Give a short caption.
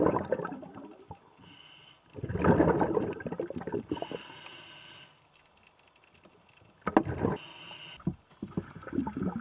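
Scuba regulator breathing heard underwater.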